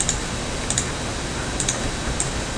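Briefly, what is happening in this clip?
Computer mouse button clicks, a dozen or so light, irregular clicks, over a steady background hiss.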